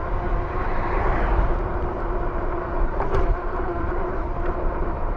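Wind buffeting the camera microphone and road noise while riding an electric bike, with a steady low hum under it and a single sharp click about three seconds in.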